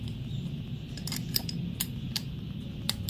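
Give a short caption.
Small sharp metallic clicks and clinks of a steel utility-knife blade and its screw and spring being handled and fitted into the cast aluminium handle of a Deli DL4260 utility knife.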